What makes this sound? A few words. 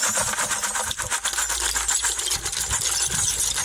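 shotgun shells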